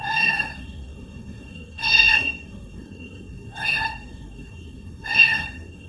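Kitten meowing four times: short, high-pitched meows about a second and a half apart, each dropping in pitch at the end.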